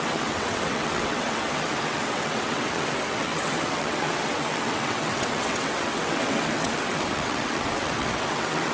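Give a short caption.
Steady, even hiss of background noise with no voices.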